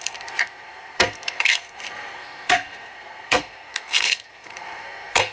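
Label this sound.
axe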